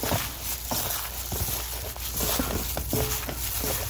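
A hand in a plastic glove tossing raw beef cubes in flour in a metal bowl: soft, irregular rustling and crinkling of the glove, with light pats and taps.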